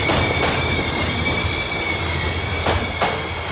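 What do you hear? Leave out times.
Empty container flat wagons of a freight train rolling past under braking.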